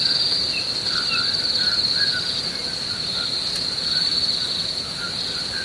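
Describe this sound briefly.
Crickets and other night insects chirping steadily in a high, continuous chorus.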